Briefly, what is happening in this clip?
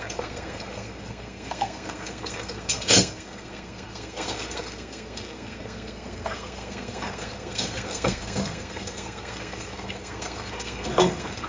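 Dishes, pans and cutlery clinking and clattering as they are washed at a kitchen sink and loaded into the rack and cutlery basket of a countertop dishwasher, with some water at the sink.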